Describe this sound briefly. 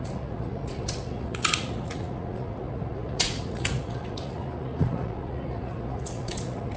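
Crab-leg shells being cracked by hand and snipped with kitchen scissors: a dozen or so scattered sharp clicks and crunches over a steady low hum.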